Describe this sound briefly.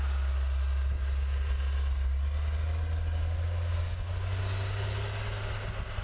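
John Deere wheel loader's diesel engine running with a snow pusher, its speed rising and falling again and again as it works.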